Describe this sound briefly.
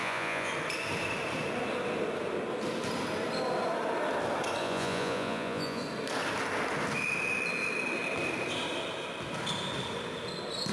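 Echoing hall sound of an indoor volleyball game: the ball being struck and bouncing on the hard court, with players' voices in the background.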